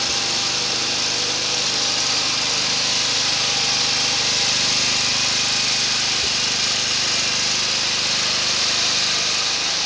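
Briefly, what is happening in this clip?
A Simplicity 7010 garden tractor's 10 hp Briggs & Stratton engine running at a steady speed after a carburetor clean and adjustment.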